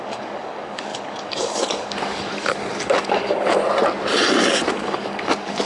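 People eating soup at a table: scattered clicks and scrapes of spoons and chopsticks against bowls, and chewing. There is a louder noisy stretch about four and a half seconds in.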